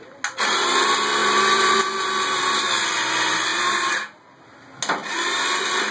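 Small electric motors of a remote-control amphibious toy vehicle whirring as it is driven: one run of about three and a half seconds, a pause of about a second, then a shorter run and a few brief bursts.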